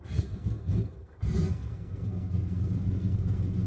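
The boat's inboard-outboard turbo-diesel V8 engines are started from the push button. They fire up over the first second and a half, with a sharp jump in level about one and a half seconds in, then settle into a steady low idle.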